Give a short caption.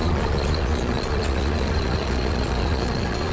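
Hino Ranger truck's diesel engine idling steadily.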